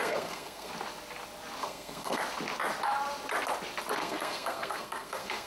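Table tennis rally: the ball clicking sharply off bats and table, a hit or two at first, then coming quick and close together from about one and a half seconds in.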